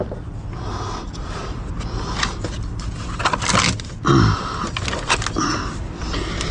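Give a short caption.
Screwdriver prying and scraping at a transformer's copper windings and paper insulation, with irregular metal clicks and rubbing and a few louder knocks as the coils are worked apart by hand.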